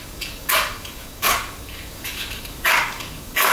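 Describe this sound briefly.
Safety match struck against the side of a matchbox: a few short, sharp scrapes.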